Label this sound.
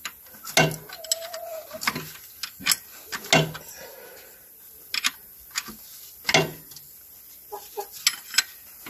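hand tool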